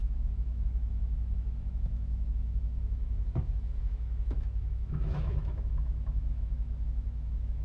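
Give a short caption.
Steady low machinery hum aboard a cruise ship.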